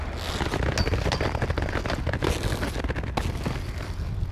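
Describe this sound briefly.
Inline skate wheels rolling on rough pavement, with a low rumble of wind on the microphone.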